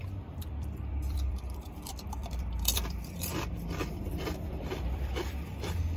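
A person chewing a mouthful of toasted Subway sub loaded with fresh vegetables, with many short crunchy clicks.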